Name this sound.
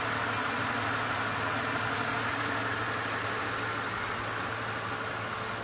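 car engine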